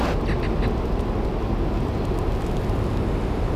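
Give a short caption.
Steady rush of river water running over shallow rapids, with wind rumbling on the microphone.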